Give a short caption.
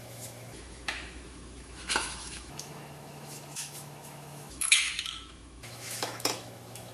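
Small metal parts of a pressed-steel toy truck clinking and tapping on a wooden workbench during reassembly, as chrome hubcaps are fitted onto the rubber wheels.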